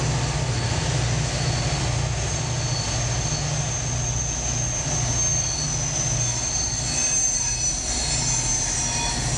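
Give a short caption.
Norfolk Southern diesel locomotives and freight cars passing close by: a steady diesel engine rumble over the rolling noise of the wheels.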